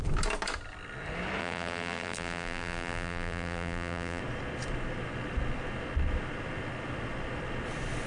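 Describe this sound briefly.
Desktop PC powering on.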